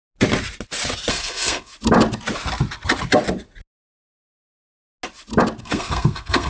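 Two bursts of rustling and knocking, with one loud thump about one and a half seconds in.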